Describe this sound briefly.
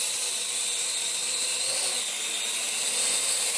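Parrot AR.Drone quadcopter's four electric rotors running in flight.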